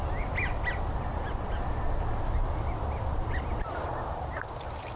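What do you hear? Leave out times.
Birds calling in scattered short notes over steady outdoor background noise.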